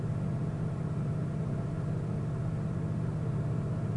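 Steady low hum with a faint, even hiss and no speech: background noise of the call's audio line.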